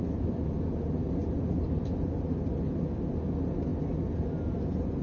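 Steady cabin noise inside an Airbus A319 in flight: the low drone of the jet engines mixed with the rush of air past the fuselage, even and unchanging.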